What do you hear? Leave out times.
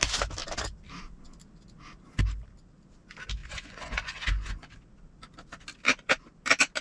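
Hands working with the plastic parts and chassis of a radio-control truck kit on a work mat: scattered scrapes, rustles and sharp clicks.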